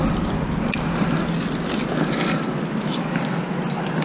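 Climbing hardware clinking once, sharply, about half a second in, with a few fainter ticks of gear over a faint steady background.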